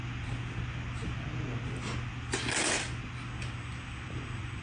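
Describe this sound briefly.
LEGO Mindstorms NXT mouse trap being worked by hand.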